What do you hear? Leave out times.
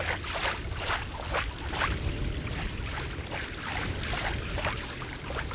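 Small wind-driven waves lapping and splashing irregularly against a pebble lakeshore.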